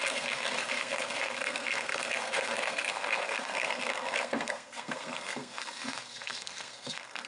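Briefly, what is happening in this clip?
Hand-cranked egg beater drill boring a pilot hole in pine.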